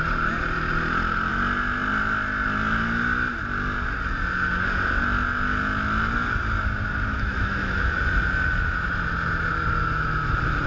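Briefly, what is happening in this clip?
A single-cylinder sport ATV engine revving and accelerating, its pitch rising and falling through the gears, heard close from the quad itself.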